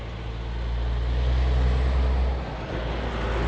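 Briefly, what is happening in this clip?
A large motor vehicle comes along the road.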